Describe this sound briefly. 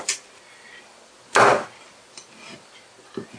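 Kitchen knife cutting through kabocha squash and knocking on a wooden cutting board as the skin is trimmed off the pieces.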